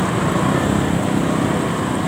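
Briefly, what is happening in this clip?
Dense road traffic heard from a motorcycle moving slowly among other motorcycles and cars: a steady mix of engines and tyre noise with no single standout event.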